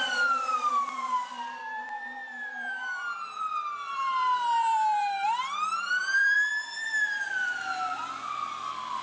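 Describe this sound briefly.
Emergency-vehicle sirens wailing, several overlapping rising-and-falling sweeps.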